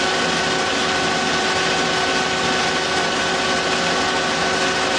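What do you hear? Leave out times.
Colchester metal lathe running under a dry roughing cut, a carbide-insert tool turning down a steel bar without coolant. Steady loud hiss with several held tones.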